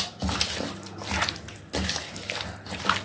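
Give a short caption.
Hand squishing chicken leg pieces in a wet, thick masala marinade in a stainless steel bowl: irregular soft squelches with occasional light clicks.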